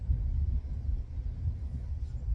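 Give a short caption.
Low, unsteady rumble of wind on the microphone outdoors, with scattered light clicks and taps of small parts being handled during the wiring work.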